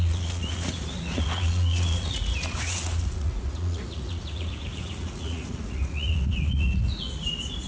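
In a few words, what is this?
bird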